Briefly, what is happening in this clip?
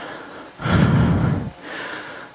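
A woman's voice answering off-microphone, faint and indistinct, in several short phrases with pauses between them.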